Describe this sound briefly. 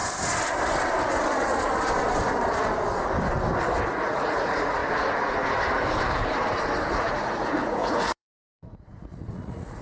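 Turbine engines of radio-controlled Sukhoi Flanker scale model jets running at flying power as the jets pass overhead: a loud, steady jet roar with whining tones that slide in pitch as the aircraft move.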